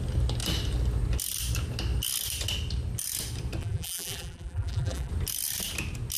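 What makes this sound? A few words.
ratchet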